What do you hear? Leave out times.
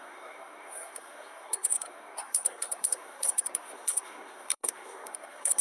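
Computer keyboard typing: irregular flurries of sharp key clicks with short pauses between them.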